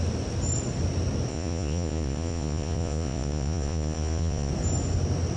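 A steady, high-pitched insect drone holding one pitch throughout, over a low background rumble. Two very brief high peeps come about half a second in and again about four and a half seconds in.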